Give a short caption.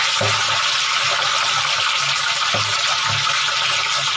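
Milkfish deep-frying in a steel pot of hot oil: a steady sizzling hiss with scattered pops and crackles, easing off gradually.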